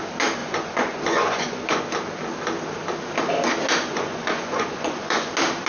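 Spatula stirring a thick tomato-onion masala in a nonstick frying pan: irregular scrapes and knocks against the pan, about two a second with short pauses, and a louder knock right at the end.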